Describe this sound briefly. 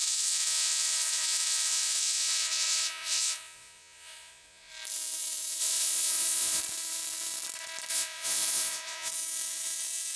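Slayer exciter Tesla coil sparking from its metal top load to a hand-held wire: a loud hissing buzz over a steady hum.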